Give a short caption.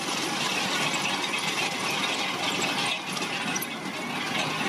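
A tractor-driven ditch-cleaning machine running with a steady hum.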